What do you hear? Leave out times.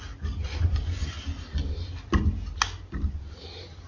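Hands handling wooden bars, bolts and a plastic quick-grip bar clamp: scattered clicks, taps and short low knocks of wood and plastic being set and adjusted.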